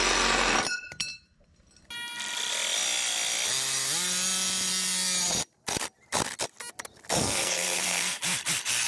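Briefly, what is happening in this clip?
Makita cordless reciprocating saw cutting through steel tubing, running in long loud stretches broken by short pauses. During the later cut the motor's pitch climbs briefly.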